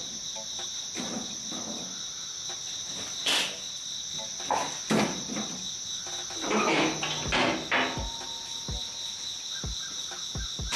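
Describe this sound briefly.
Metal clanks and knocks from a steel offset smoker as its lid is closed and its firebox is tended.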